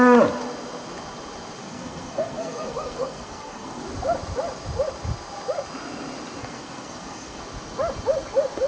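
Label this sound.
cow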